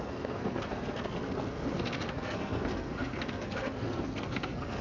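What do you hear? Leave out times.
Small amusement-park ride train running on narrow-gauge track: a steady rumble and rattle of its wheels on the rails, with scattered sharp clicks.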